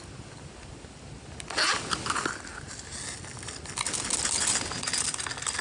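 A small plastic watermelon-shaped container is opened with a sharp crackling snap about one and a half seconds in. A couple of seconds later, plastic sequins rattle and patter as they pour out of it onto slime.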